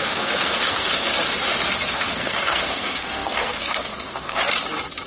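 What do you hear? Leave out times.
Crushed-stone ballast pouring out of the bottom of a small hand-pushed hopper car and spreading onto the track as it rolls.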